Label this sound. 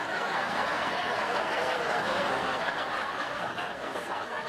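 audience laughter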